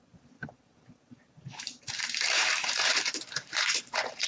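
The foil wrapper of an Upper Deck Artifacts hockey card pack is torn open and crinkled in the hands. A run of dense crackling bursts starts about one and a half seconds in.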